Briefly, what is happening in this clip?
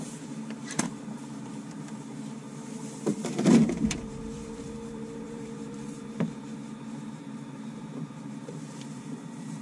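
Steady electrical hum from a light aircraft's cockpit equipment, switched on while the engine is stopped. Scattered light clicks and rustles sound over it.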